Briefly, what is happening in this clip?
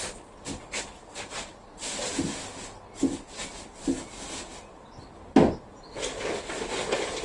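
Handling noise from potting work: scattered clicks and light knocks of pots and containers being moved.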